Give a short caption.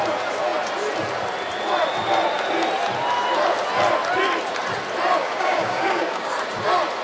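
Stadium crowd ambience: a low, steady mass of indistinct voices with scattered shouts.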